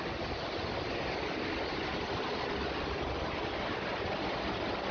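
Steady noise of road traffic, an even rushing sound with no single vehicle standing out.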